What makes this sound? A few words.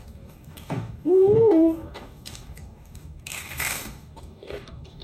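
taco shell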